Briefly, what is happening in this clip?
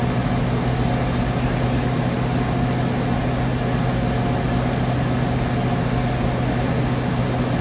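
A steady low hum under an even hiss.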